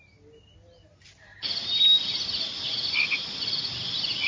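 Dead silence for about a second and a half, then outdoor rural garden ambience. A steady high trilling chorus of frogs or insects pulses evenly, with a few short bird chirps over it.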